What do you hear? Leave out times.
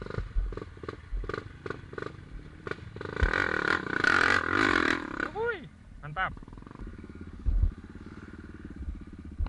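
Dirt bike engines revving in uneven bursts as the bikes are worked through mud and ruts. Sharp knocks and clatter punctuate the revving.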